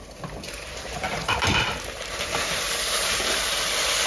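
Food frying in a hot pan: a sharp clatter of cookware just before one and a half seconds in, then a steady sizzle that builds and holds.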